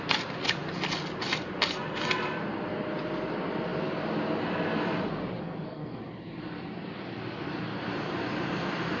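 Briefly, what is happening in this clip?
The small folding knife blade of a paracord survival bracelet slicing through a sheet of paper.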